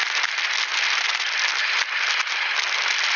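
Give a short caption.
Mountain bike riding over rough, loose ground: a dense crackling and rattling of tyres and bike parts.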